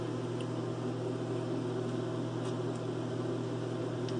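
Steady low mechanical hum of a running fan, with a few faint clicks about halfway through.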